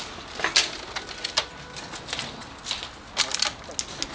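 A scatter of sharp, short knocks and clicks at irregular spacing, typical of hand work on a wooden building frame such as nailing and fitting timber.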